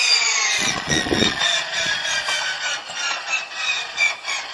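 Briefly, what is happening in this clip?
Engine starter of a PZL M-18 Dromader's ASz-62IR nine-cylinder radial engine.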